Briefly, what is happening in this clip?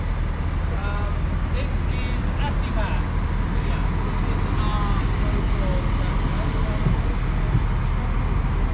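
Tour coach's engine idling close by, a steady low rumble.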